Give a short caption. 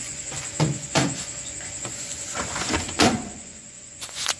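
Irregular knocks and clicks of plastic being handled as fabric softener is poured into the plastic dispenser drawer of a top-load washing machine.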